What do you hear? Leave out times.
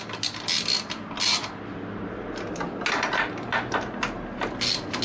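Hand ratchet clicking in short, irregular runs as valve cover bolts are snugged down by hand.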